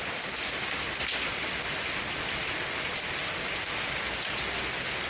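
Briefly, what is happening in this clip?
Steady rain falling, with many close drops striking sharply through an even hiss.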